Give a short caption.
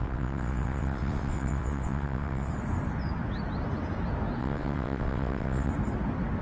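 Steady low engine rumble of heavy machinery.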